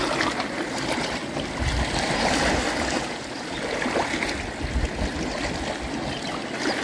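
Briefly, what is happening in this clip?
Seawater washing and lapping over a rocky shore, with a steady wash that swells louder several times as waves surge in.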